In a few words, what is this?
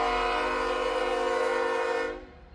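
train horn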